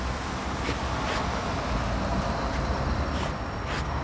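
Road traffic passing on a wet street: tyres hissing on wet asphalt over a low engine rumble, slowly growing louder, with a few faint clicks.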